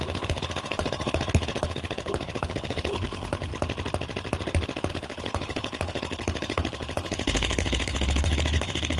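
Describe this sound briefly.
Microcosm M25 model four-stroke sideshaft hit-and-miss gas engine running, a quick train of sharp pops from its firing and valve gear at an uneven beat.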